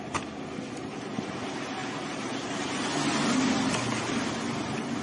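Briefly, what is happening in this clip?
A passing vehicle.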